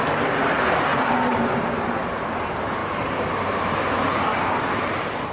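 Street traffic on a city boulevard at night, with a car passing close by that grows loudest about a second in and then fades.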